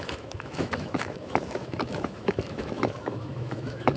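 Footsteps on paved ground: a quick, uneven run of sharp clicks, about two or three a second.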